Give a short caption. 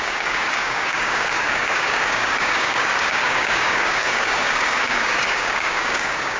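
Concert-hall audience applauding.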